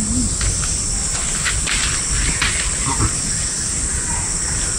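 Rainforest ambience: a steady high-pitched insect drone, with a few sharp clicks around the middle and a low rumble underneath.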